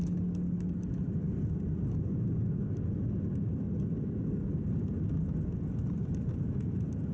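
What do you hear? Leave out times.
Cabin noise of an Airbus A320 rolling out on the runway after landing: a steady low rumble with the hum of its CFM56 engines at idle.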